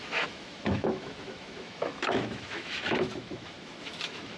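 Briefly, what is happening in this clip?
Strips of plywood being handled and laid on a mitre saw's table: a series of short wooden knocks and scrapes.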